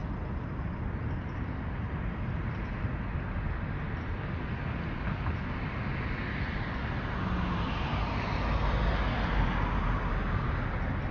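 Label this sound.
traffic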